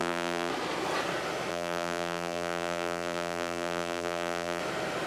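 GE 8100 BTU window air conditioner running in cooling mode: a steady rush of fan air with a faint low hum beneath it.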